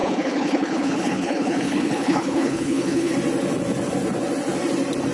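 Motorboat engine running steadily underway, a constant low drone, with the wash of water along the hull.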